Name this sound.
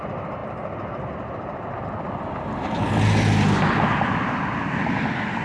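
light rail train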